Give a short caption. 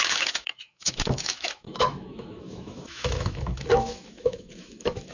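Kitchen prep sounds in short spells with gaps between them: a spatula stirring and tossing bread cubes in a pan, and scraping and clinking against a glass bowl while chocolate-coated cubes are mixed.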